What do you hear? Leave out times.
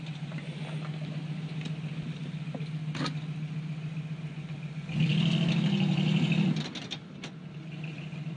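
A lifted Jeep CJ's engine running steadily at low revs while rock crawling.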